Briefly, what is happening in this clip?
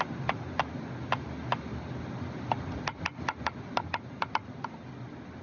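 Cleaver chopping tomatoes on a wooden cutting board.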